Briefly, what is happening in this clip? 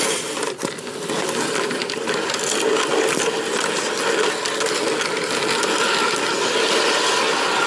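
G scale model locomotive running along garden railway track.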